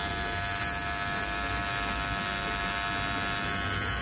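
Mi Beard Trimmer switched on, its motor running with a steady, even whine.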